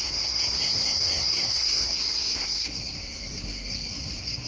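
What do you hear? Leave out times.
A dense, high, rapidly pulsing chorus of summer insects, part of a recorded Mediterranean summer soundscape played back through the installation's equipment.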